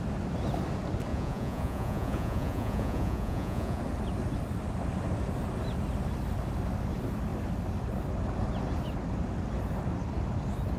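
Steady wind buffeting the microphone over water noise and a low rumble, with a few faint short high chirps.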